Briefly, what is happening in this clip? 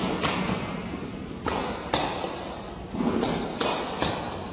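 Table tennis balls knocking off paddles and table in a string of sharp, uneven clicks, each with an echoing tail.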